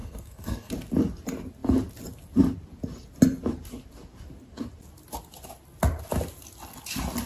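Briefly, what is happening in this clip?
Lumps of dry, sandy halva clay being bitten and chewed.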